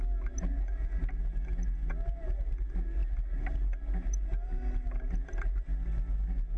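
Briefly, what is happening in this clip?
Wind buffeting the microphone and water rushing along the hull of an O'Day 25 sailboat under sail, a steady heavy rumble, with muffled voices of the crew under it.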